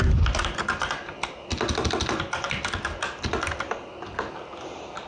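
Typing on a computer keyboard: a quick run of key clicks for about five seconds, with a low thump among the first keystrokes, then a few scattered clicks near the end.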